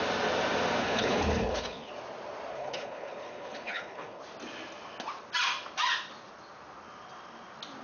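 A Bentley Continental convertible running, with a steady noise that cuts off about one and a half seconds in as it is switched off. Two short, sharp sounds about half a second apart follow a few seconds later.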